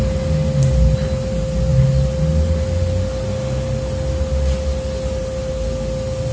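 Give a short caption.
A faint, steady hum at one unchanging pitch, over a low, uneven rumble.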